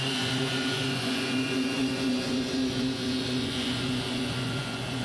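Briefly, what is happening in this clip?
Electric motors and propellers of the eLazair ultralight floatplane at full power on its takeoff run across the water.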